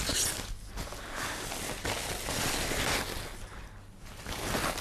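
Thin plastic bag rustling and crinkling in irregular bursts as a speaker is worked out of it by hand.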